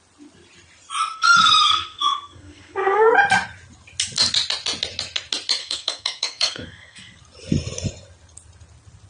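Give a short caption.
A silkied Serama hen giving a few short clucks and a rising squawk.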